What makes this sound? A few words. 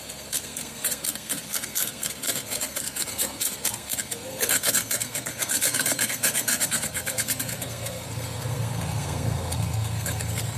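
razor blade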